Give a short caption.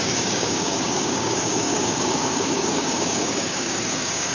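Two small waterfalls pouring over rock into a pool: a steady rush of falling, splashing water.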